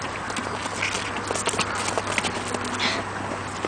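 A horse nosing and mouthing at a plastic compote squeeze pouch held out to it: a run of small irregular clicks and crackles, with a short hiss about three seconds in.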